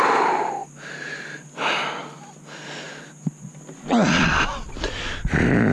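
A man breathing hard and groaning with effort while dragging a heavy log by hand: a loud huffing breath at the start and a few quieter breaths, then, about three and a half seconds in, drawn-out strained groans whose pitch rises and falls.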